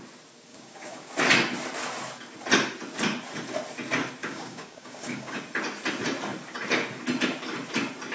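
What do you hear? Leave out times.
Toilet paper being pulled and torn off its roll by a cat's mouth, a run of rustles and sharp knocks as the roll jerks round and rattles on its metal holder.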